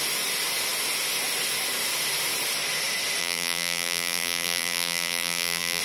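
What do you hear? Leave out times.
Horizontal band sawmill running with its blade cutting through a log on the carriage: a loud, steady hiss with no breaks.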